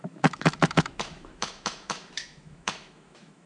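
Airsoft gunfire: about ten sharp cracks in an uneven string over some two and a half seconds, closest together in the first second.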